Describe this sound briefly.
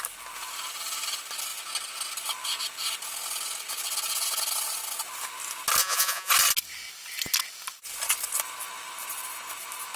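Tabletop handling noise with scattered clicks.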